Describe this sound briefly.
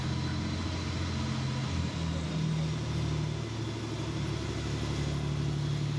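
Challenger armoured repair and recovery vehicle driving.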